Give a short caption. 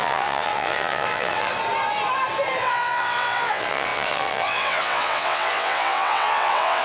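Crowd of spectators in an indoor arena, many voices shouting and talking over one another.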